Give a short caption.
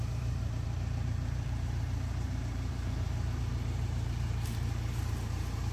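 JCB 3DX backhoe loader's diesel engine running steadily as the machine travels with a load of concrete blocks in its clamp attachment.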